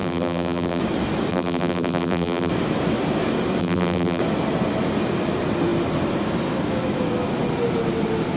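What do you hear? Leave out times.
London Underground Central line 1992 Stock train running slowly alongside the platform. It makes a steady rumble with a faint motor whine that falls slowly in pitch as the train slows.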